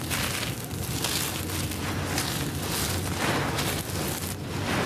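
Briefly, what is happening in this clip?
Handfuls of gritty crumbled charcoal pouring and trickling from hands onto a loose pile.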